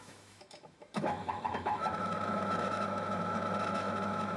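Old Craftsman metal lathe running, turning a cast iron backplate with an internal-threading tool in its bore. The sound starts abruptly about a second in, after a quiet stretch, and runs as a steady whine over a low hum.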